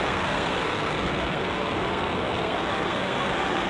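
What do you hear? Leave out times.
Radio-controlled model airplane in flight, recorded on board: its motor and propeller run steadily under a loud, even rush of wind over the microphone, with a faint steady hum underneath.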